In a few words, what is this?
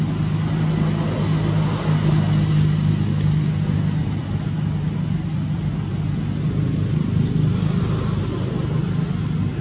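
vehicle engine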